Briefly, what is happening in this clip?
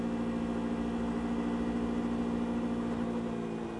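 Yamaha YZF-R3's parallel-twin engine through its stock exhaust, under way.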